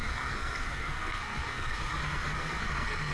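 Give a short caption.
Riding a motorcycle in town traffic: steady wind buffeting on the microphone over the engine and road noise.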